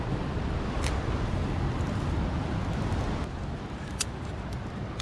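Steady low rumble of wind on the microphone, with a few sharp snaps of dry twigs and brush.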